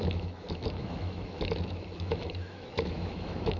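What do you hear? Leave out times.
Mountain bike descending fast on a dry dirt and gravel trail, heard from a handlebar-mounted camera: a steady rush of wind and tyre noise, with frequent clicks and knocks from stones and the bike rattling over bumps.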